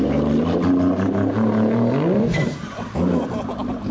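Jet ski engine running and being revved: its pitch climbs about two seconds in, falls away briefly near three seconds, then picks up again.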